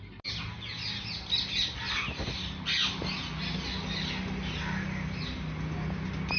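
A flock of rose-ringed parakeets squawking and chirping at feeders: many short, shrill, overlapping calls, the loudest about halfway through and near the end, over a low steady hum.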